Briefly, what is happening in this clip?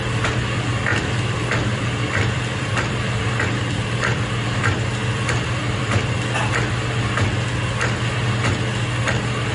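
Epson SC-P405 inkjet printer, converted for DTF film printing, running a print job.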